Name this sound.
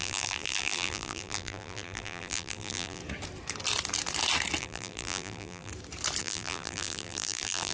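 foil wrapper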